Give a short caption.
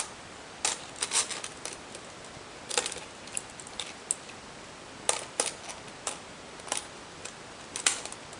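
Irregular small clicks and taps of a quadcopter's aluminium boom being handled and fitted onto the screws of the chassis plate, coming in scattered clusters.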